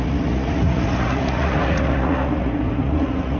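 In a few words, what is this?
engine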